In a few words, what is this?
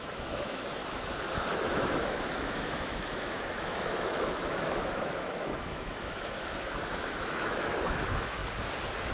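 ocean waves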